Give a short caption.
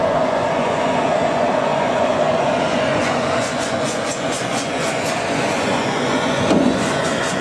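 Gas blowtorch flame burning with a steady hiss as it heats lead body solder on a car body seam during lead loading.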